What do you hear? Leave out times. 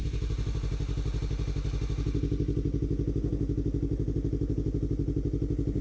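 Yamaha YZF-R3 parallel-twin engine under way.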